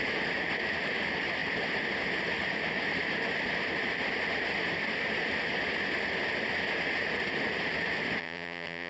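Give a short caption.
Small mountain stream cascading over rocks, a steady rush of falling water.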